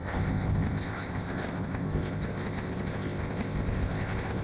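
Steady low rumble and hiss of a car driving on a rain-soaked highway, heard from inside the cabin.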